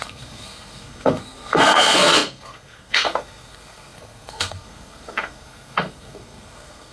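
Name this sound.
electric screwdriver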